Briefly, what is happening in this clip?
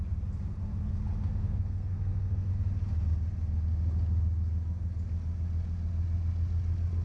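Norfolk Southern GE diesel locomotives, Dash 9-40Cs among them, passing with a steady deep engine rumble.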